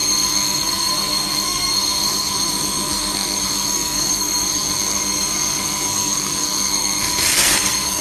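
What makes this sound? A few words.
hum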